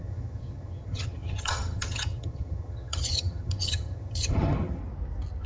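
Metal spoons stirring thick chickpea-flour batter in a glass bowl: a series of short clicks and scrapes of metal on glass, with one longer scrape a little before the end.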